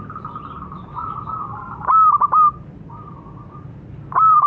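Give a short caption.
Local zebra dove with a small voice, cooing.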